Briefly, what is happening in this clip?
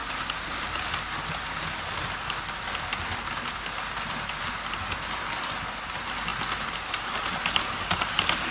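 HO-scale model trains running across a model truss bridge on KATO Unitrack: a continuous rapid clicking and rattling of small metal wheels over the rail joints.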